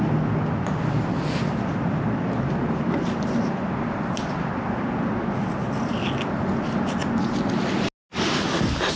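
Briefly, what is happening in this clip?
Hobby knife blade scoring and trimming masking tape on a painted surface.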